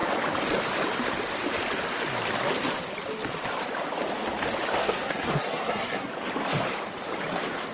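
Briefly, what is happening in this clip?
Steady rushing of a mountain stream flowing over rocks.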